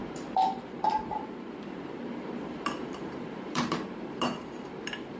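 Pebbles clinking against a glass jar and against each other as the plant is pushed in among them: a few sharp knocks, the first two with a brief glassy ring, then lighter ticks, over a steady low background hiss.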